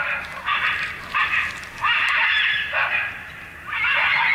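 Coyotes yipping and howling in a group chorus: several bursts of rapid, high, wavering yips and short howls, with brief gaps between them.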